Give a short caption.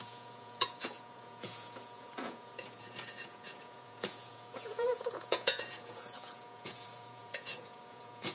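A metal spatula scraping and clinking against a stainless steel electric skillet as pancakes are flipped, in scattered short knocks.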